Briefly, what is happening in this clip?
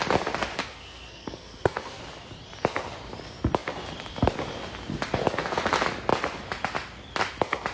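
Fireworks going off all around: long strings of firecrackers crackling and popping in rapid clusters.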